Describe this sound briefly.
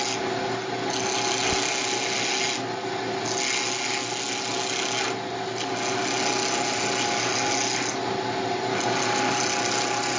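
Wood lathe running steadily while a hand-held turning tool scrapes a spinning pen blank of burgundy acrylic and maple burl in small cuts.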